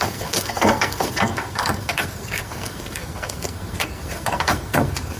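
Irregular light clicks, knocks and rattles of coiled air hoses and their metal fittings being handled and connected.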